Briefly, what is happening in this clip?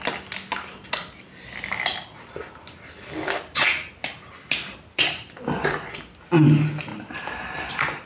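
Close-up eating sounds of thick spicy instant ramen noodles eaten by hand: wet chewing and lip smacks as a string of short clicks.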